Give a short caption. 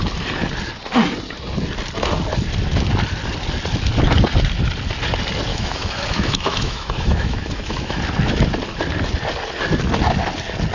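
Enduro dirt bike on a rough, muddy trail: a constant low rumble with irregular knocks and clatter.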